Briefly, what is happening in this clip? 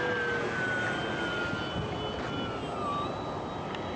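Radio-controlled electric model airplane flying overhead.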